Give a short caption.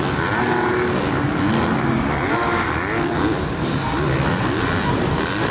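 Several motocross bikes racing, their engines revving up and falling back again and again, several engine notes overlapping.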